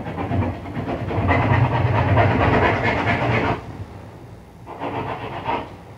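Steak knife sawing back and forth through a rack of pork ribs on a cutting board: one long stretch of about three seconds, then a shorter one about four and a half seconds in.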